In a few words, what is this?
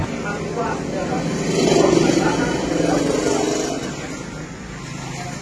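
vehicle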